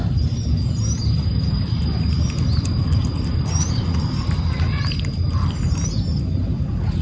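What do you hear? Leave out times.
A baby otter chewing raw catfish, a run of quick wet clicks and smacks, with birds chirping in the background.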